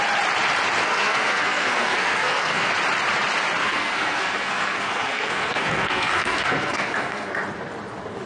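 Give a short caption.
Arena audience applauding.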